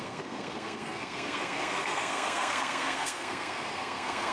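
Articulated city bus driving past in street traffic: a steady rush of engine and tyre noise that swells slightly midway.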